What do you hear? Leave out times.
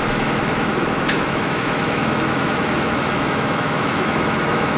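The truck's 6.4-litre Power Stroke V8 diesel running steadily, powering the hydraulics while the bucket boom is moved, with a steady hum and a faint whine.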